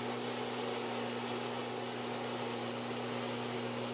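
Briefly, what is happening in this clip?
Wood-Mizer portable band sawmill cutting a log: the mill's engine runs steadily under load beneath the loud hiss of the band blade in the wood.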